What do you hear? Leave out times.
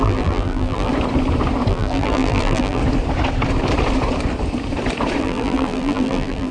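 Hardtail mountain bike ridden fast down dirt singletrack: wind rushing over the microphone and tyres rolling on dirt, with a steady low hum and frequent short rattles and knocks from the bike over rough ground.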